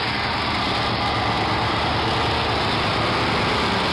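Racing lawn mower's small engine running loud and steady at close range.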